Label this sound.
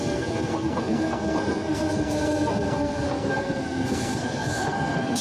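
electric train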